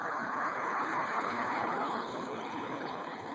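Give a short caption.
A road vehicle passing by.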